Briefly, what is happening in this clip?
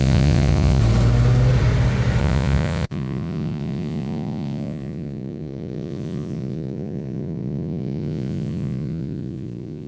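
Several motorcycles riding past through a bend, their engine notes rising and falling as they accelerate and change gear.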